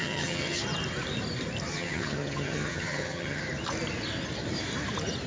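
Rural outdoor ambience: faint scattered bird calls over a steady background hiss, with a single sharp click about three and a half seconds in.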